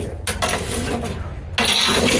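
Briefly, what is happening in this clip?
Lumps of charcoal clinking and scraping against each other and the oven's stone floor as they are pushed about with tongs, in irregular knocks and scrapes.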